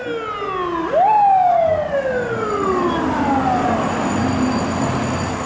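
Fire truck siren: a falling wail that winds back up quickly about half a second in, then slides slowly down in pitch again for several seconds, before being cut off abruptly near the end.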